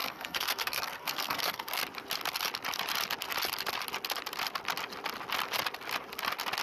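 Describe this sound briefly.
Lime electric kick scooter being ridden: continuous, irregular rattling and road noise from the deck and small wheels over the street surface. A faint steady whine runs under it, and the rattling eases briefly a couple of times.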